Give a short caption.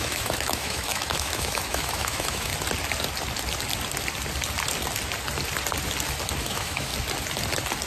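Rain falling on dead leaves: a steady hiss scattered with irregular sharp drop hits.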